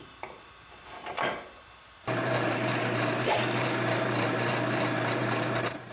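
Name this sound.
drill press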